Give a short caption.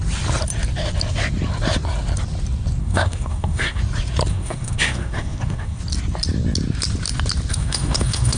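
Shiba Inu rolling and rubbing its body and face on a dirt trail.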